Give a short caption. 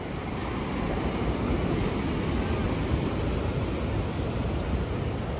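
Ocean surf washing onto a sandy beach, mixed with wind rumbling on the microphone.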